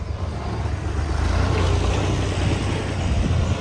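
Tractor diesel engine running with a steady low rumble, getting louder about one and a half seconds in.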